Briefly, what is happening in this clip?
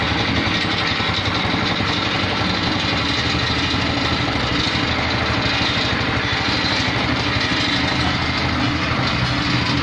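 Small single-cylinder petrol engine running steadily, driving a dough mixer through a worm-gear reducer.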